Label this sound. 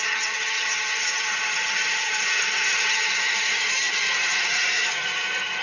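drone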